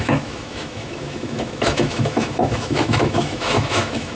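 Light clicks and knocks of a hand tool working on a drilled wooden block from a home-made CNC carriage. There is one click about a third of a second in, a run of small knocks in the second half, and a sharper knock at the end.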